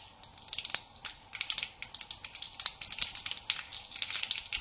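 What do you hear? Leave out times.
Mustard seeds frying in hot oil in a kadai.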